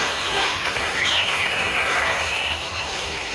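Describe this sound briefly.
1/8-scale electric RC buggies running, their motors and gearing giving a high whine that rises and falls in pitch with throttle.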